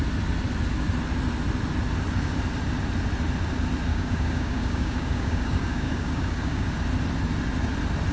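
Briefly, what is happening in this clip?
Citroen Relay 2.2 turbo diesel four-cylinder engine idling steadily, heard from inside the cab as an even low rumble.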